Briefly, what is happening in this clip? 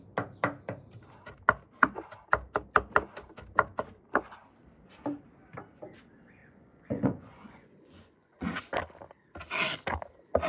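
Large kitchen knife chopping on a wooden cutting board.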